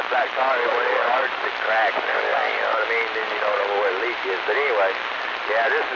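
Distant stations' voices coming in over a CB radio, garbled and hard to make out, under a steady hiss of static.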